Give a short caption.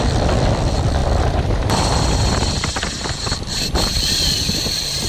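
Strong wind buffeting the microphone, a steady low rumble over surf washing on the beach.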